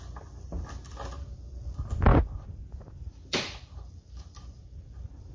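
Scattered light clicks and knocks of plastic cable-organizing clips and cables being handled against a metal TV wall mount, with a sharp knock about two seconds in and another click about a second later.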